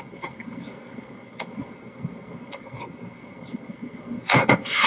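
Hands handling a sealed cardboard box of baseball cards: a few faint clicks, then a short burst of rustling and knocks about four and a half seconds in.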